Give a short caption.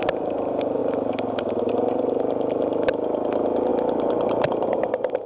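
2007 Suzuki DR-Z400S's single-cylinder four-stroke engine running under load, its revs rising and falling with the throttle. Scattered sharp clicks and knocks run throughout.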